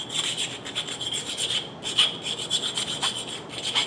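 Metal hand tool scraping burrs out of freshly drilled and tapped bolt holes in a short steel pipe, in quick repeated strokes, about three or four a second, with a thin high metallic ring.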